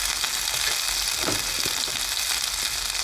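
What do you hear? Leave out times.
Chicken yakitori skewers sizzling as they grill: a steady hiss with scattered small pops and crackles.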